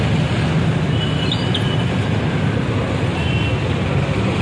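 Steady street traffic noise: a continuous low rumble of passing engines, with two faint, brief high-pitched tones about one and a half seconds in and again about three and a half seconds in.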